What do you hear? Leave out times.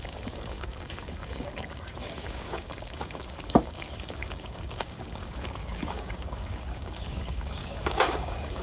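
A wooden spoon working a pot of thick, sticky fufu in an aluminium pot to get it to the right consistency: irregular wet squelches and occasional knocks of the spoon against the pot, over a low steady rumble.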